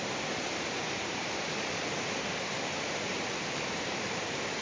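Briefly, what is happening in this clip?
River in high flow rushing over rocky rapids: a loud, steady rush of white water that does not let up.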